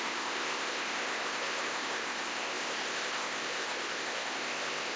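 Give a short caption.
Waterfall.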